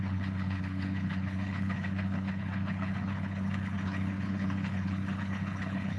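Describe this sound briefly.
Komatsu bulldozer's diesel engine running steadily, a deep even drone that holds the same pitch throughout.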